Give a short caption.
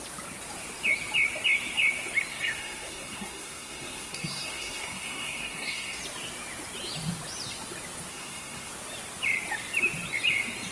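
Wild bird calls.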